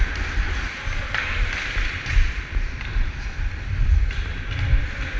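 Ice skate blades scraping and hissing on the ice, swelling and fading with each stride, close up, with a low rumble and a couple of sharp clicks.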